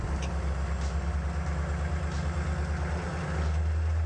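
AM General M1097A2 Humvee's 6.5-litre V8 diesel running steadily as the truck rolls through soft sand, heard from inside the cab. A few light metal-on-metal knocks come from the seat backs touching the body.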